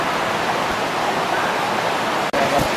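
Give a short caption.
Steady rush of falling water from a waterfall and cascade, an even hiss across all pitches.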